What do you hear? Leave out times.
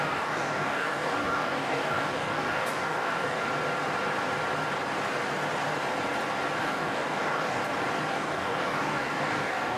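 Colchester metal lathe running steadily under a turning cut, its gearing giving a steady whine over the hum of the machine, with a few faint high ticks.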